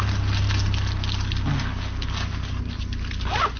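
Backpack being handled and packed by hand: scattered rustles, scrapes and small clicks of fabric, straps and gear, over a steady low hum.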